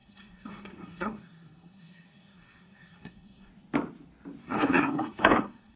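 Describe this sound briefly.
Wooden deck boards knocking and clattering as they are dropped and laid across a timber joist frame.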